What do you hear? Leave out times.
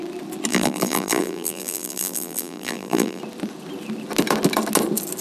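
Light metallic clinks of small parts being handled.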